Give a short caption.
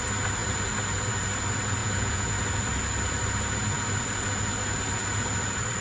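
Metal lathe running steadily while a high-carbon steel D-bit in a tailstock drill chuck bores into the spinning workpiece, cutting cleanly.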